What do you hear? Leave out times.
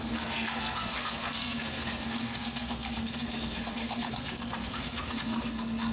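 Manual toothbrush scrubbing teeth with tooth powder in quick, continuous back-and-forth strokes, over a steady low hum.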